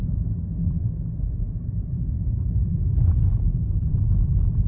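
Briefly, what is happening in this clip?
Steady low rumble of a moving car heard from inside the cabin: tyre and engine noise on the road.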